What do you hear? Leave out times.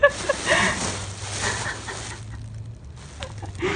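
Thin plastic bag crinkling and rustling in repeated bursts as a cat moves about inside it.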